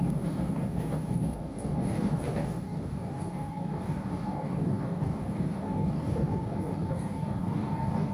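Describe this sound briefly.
Cabin sound of a Kawasaki-CRRC Sifang C151C electric metro train running along elevated track: a steady rumble of wheels on rail, with a faint motor whine that slowly rises in pitch and a few light clicks.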